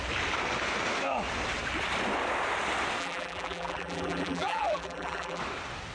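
Surf washing on a beach, with wind on the microphone. A short vocal cry comes about four and a half seconds in.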